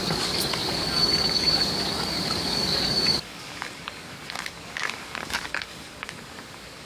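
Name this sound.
crickets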